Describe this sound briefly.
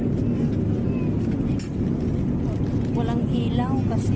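Steady low drone of an airliner cabin in flight, with a few light clicks of tray items being handled.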